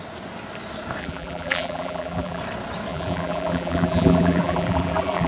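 Street ambience with a motor vehicle running close by: a steady hum sets in about one and a half seconds in, with a sharp click at the same moment, and a low rumble that grows louder towards the end.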